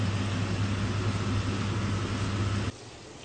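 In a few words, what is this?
kitchen fan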